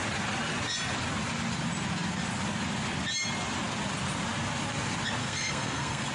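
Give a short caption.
A heavy diesel engine running steadily, with a few short high chirps over it.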